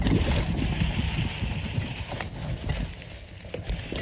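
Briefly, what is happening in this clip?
Mountain bike ridden along a dirt trail strewn with dry leaves: knobby tyres rumbling over the ground, with frequent clicks, knocks and rattles from the bike over bumps.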